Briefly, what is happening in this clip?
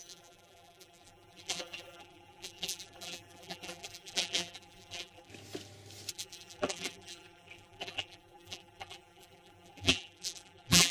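Metal hand tools working the engine-to-gearbox bolts.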